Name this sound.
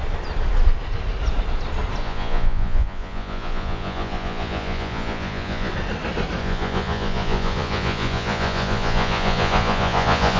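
steam train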